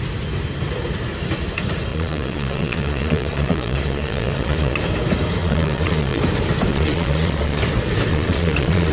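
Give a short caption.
Diesel-hauled passenger train approaching and passing close by.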